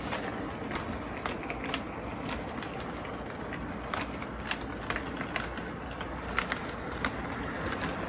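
Model electric train rolling along its track: a faint steady hum with scattered light clicks from the wheels and cars.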